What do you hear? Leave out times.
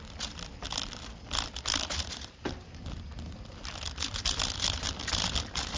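Mountain bike tyres rolling over a dry, leaf-strewn dirt trail, crackling and crunching.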